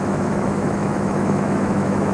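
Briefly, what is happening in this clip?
Steady hiss and low hum of an old film soundtrack, running evenly with no other sound on top.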